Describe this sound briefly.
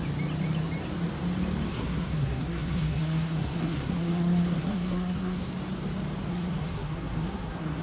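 Lawn sprinklers spraying water, a steady rain-like hiss over a low hum.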